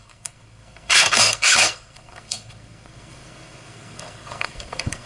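DPMS A17 electric airsoft rifle firing on full auto, powered by an 8.4 V 1100 mAh NiMH battery. A burst cuts off at the very start, then three short bursts come about a second in, followed by a single click.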